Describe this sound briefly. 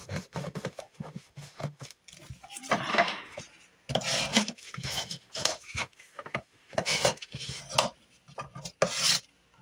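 Paper and cardboard being handled and rubbed on a work surface: irregular rustling and scraping strokes with light taps and clicks.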